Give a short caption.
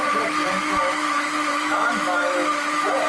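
A small electric blower motor running steadily with a constant whirring hum, and faint voices mumbling underneath.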